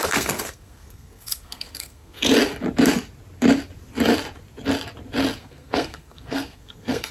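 Potato chip (Maui onion) crunched between the teeth: a bite, then crisp chews about twice a second that grow softer as the chip is ground down.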